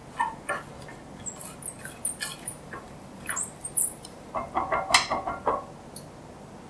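Coated wire whisk stirring hot milk and melted chocolate in a stainless steel saucepan: the wires click and squeak against the pan, busiest about four and a half to five and a half seconds in, then stop.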